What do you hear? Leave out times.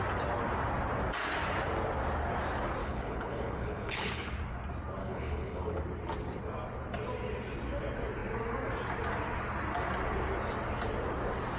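Hand tools clicking and knocking on metal fittings in a car's engine bay during a brake master cylinder replacement. There are a few sharp clicks.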